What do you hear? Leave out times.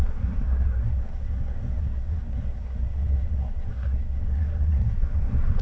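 A car driving on snow-covered roads: a steady low rumble of engine, tyres and road noise.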